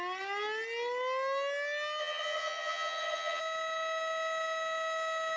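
Civil defense siren winding up: its pitch rises steadily, levels off a little after two seconds in, and then holds one loud, steady tone.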